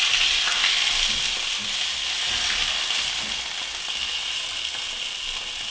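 Chicken breasts sizzling steadily in hot oil in a frying pan on a gas burner, easing a little about four seconds in, with a few soft knocks of metal tongs against the pan as the pieces are turned.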